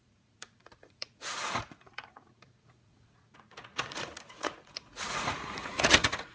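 Scattered clicks and knocks with two short rushes of noise, the louder one a little after five seconds in, over a faint low hum at the start.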